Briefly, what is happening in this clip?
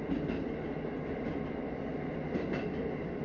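KiHa 54 diesel railcar running steadily along the line, heard from inside its driver's cab: an even rumble of engine and wheels on rail.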